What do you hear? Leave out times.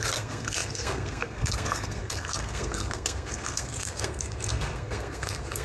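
Irregular crisp clicks and crunches, many short sharp taps scattered throughout, over a steady low rumble.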